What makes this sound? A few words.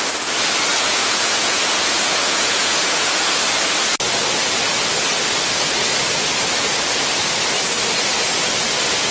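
falling water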